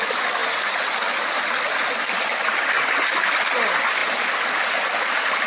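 Shallow creek running over rocks: a steady, even rushing of water.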